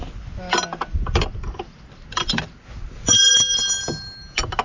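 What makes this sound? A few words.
metal clank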